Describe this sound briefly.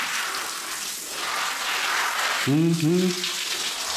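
Water streaming and splashing onto a wet Labrador's coat and the tiled floor as the shampoo is rinsed out, a steady hiss.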